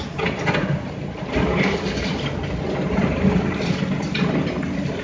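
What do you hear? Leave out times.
Demolition excavator with a hydraulic crusher jaw breaking up the concrete viaduct: its diesel engine runs steadily under irregular crunching and clattering of concrete and falling debris, over a continuous rushing hiss.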